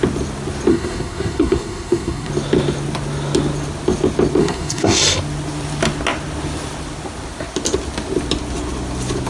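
Screwdriver backing small screws out of a neutral safety switch housing: light irregular clicks and scrapes of metal on metal, with one sharper knock about four and a half seconds in, over a faint steady hum.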